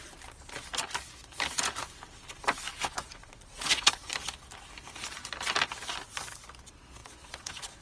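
Paper rustling as the pages of a handmade paper journal are turned and handled, with a few louder rustles spread through.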